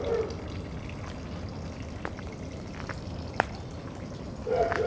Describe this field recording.
a few hours later, in the dark... (Sony PCM D50, Primo EM172)